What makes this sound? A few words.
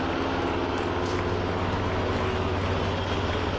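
engine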